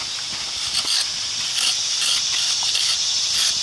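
A hand trowel scraping and peeling back soil, a series of short, irregular scrapes with a sharp click near the start.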